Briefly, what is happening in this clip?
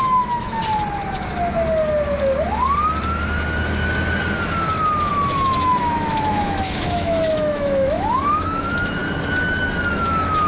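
Fire engine siren on wail, heard from inside the cab.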